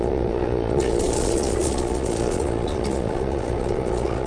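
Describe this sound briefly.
Vada batter dropped into hot oil in a kadai and deep-frying.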